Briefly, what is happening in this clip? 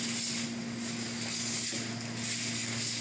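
Soft, irregular rustles and shuffles of bare feet and cotton martial-arts uniforms on a training mat, over a steady electrical hum.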